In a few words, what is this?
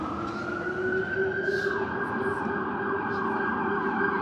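siren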